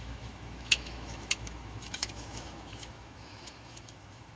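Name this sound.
electrical connector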